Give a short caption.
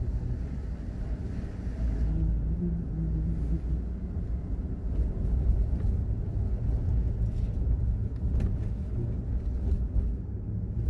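Car driving along a road, a steady low rumble of engine and road noise.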